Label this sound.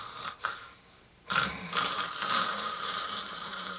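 snoring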